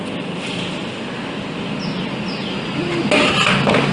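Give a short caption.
Handling noise.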